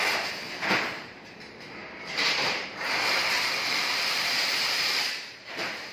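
Chain-link fence weaving machine running: spells of loud mechanical noise with no clear pitch, each a second or two long, with a sharp click about half a second in and a quieter stretch after it.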